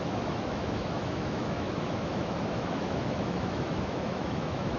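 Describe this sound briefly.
Ocean surf breaking on a sandy beach: a steady, unbroken wash of wave noise.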